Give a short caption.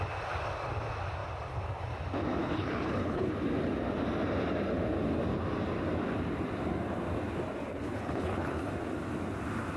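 Airliner jet engines running with a steady noise.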